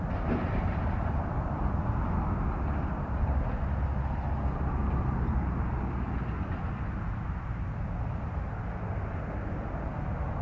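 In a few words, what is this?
engine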